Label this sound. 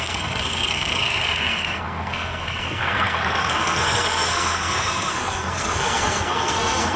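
wood lathe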